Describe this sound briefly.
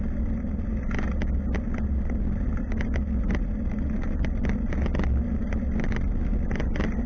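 Steady, loud rumble of road vibration picked up by an action camera mounted on the back of a moving bicycle, with frequent small clicks and rattles from the bike and mount.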